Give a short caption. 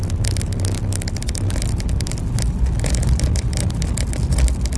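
In-cabin noise of a vehicle driving along a road: a steady low engine and road rumble, with frequent light clicks and rattles through most of it.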